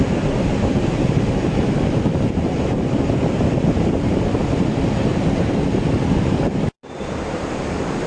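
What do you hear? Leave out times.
Loud, steady outdoor bustle of traffic and crowd voices.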